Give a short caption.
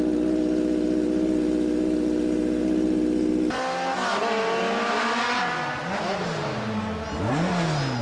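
Racing sports-prototype engine running at a steady, unchanging pitch.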